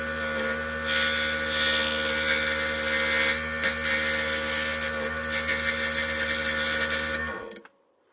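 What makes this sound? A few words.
scroll saw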